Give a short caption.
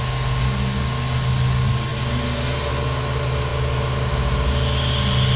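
Tormach PCNC 770 CNC mill spindle running a small end mill through aluminium on an adaptive slotting pass, a steady machining hum with hiss.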